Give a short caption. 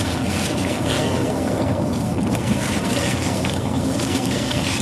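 A person quietly chewing a bite of breakfast burrito, with soft mouth sounds and a few small clicks over a steady low hum.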